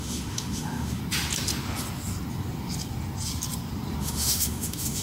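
Folded paper units of a 3D origami model rustling and scraping as they are handled and pushed together: faint, scattered scratchy crinkles, the clearest about one and a half seconds in and again near the end.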